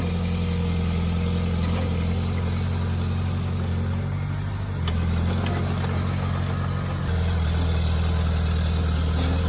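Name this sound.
diesel engine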